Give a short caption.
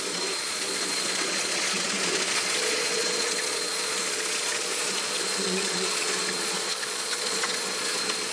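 Insignia bagless upright vacuum cleaner running steadily while sucking sand up from a rug, its motor noise carrying a steady high whine.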